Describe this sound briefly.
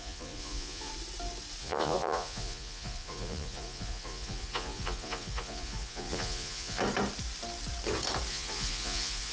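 Chopped red onion sizzling in hot oil in a frying pan while being stirred with a wooden spoon.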